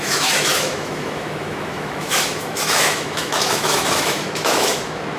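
Clear plastic bag crinkling in several short, irregular rustles as it is handled.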